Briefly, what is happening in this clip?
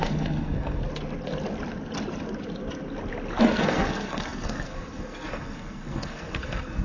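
Boat motor running steadily, with wind buffeting the microphone and scattered knocks and clunks on the boat.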